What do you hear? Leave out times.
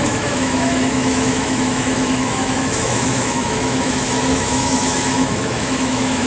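Wide-format eco-solvent inkjet printer running while printing: a steady hum of its fans and motors.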